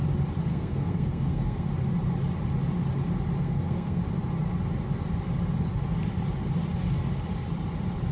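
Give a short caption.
Steady low rumble of a car's road and engine noise, heard from inside the cabin while driving at speed.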